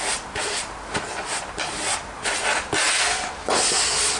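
Cotton fabric pieces and a zipper rustling and sliding as they are handled and smoothed on a wooden table, with a few soft knocks on the tabletop, the sharpest about three and a half seconds in.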